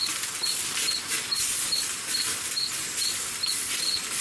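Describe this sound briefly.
Chicken thighs sizzling and crackling on the raised grate of an open pit barrel cooker over a hot charcoal fire, a steady hiss with many small pops.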